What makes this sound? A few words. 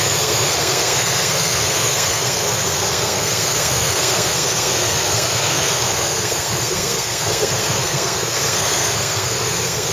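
wind and water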